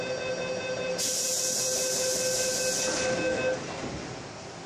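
MTR M-Train door-closing warning tone, a steady chime of several pitches lasting about three and a half seconds as the train doors shut. A loud hiss joins it from about a second in and stops just before the tone ends.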